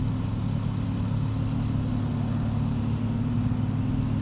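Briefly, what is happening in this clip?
Steady low drone of idling vehicle engines, with the pitch shifting a little at times.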